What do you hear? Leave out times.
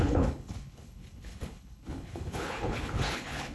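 Cloth rubbing over a fabric lampshade, with rustling and irregular light knocks as gloved hands handle the lamp.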